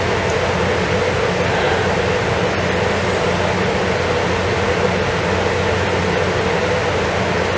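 Steady hum and even hiss of room ventilation, with a low drone and a faint held tone.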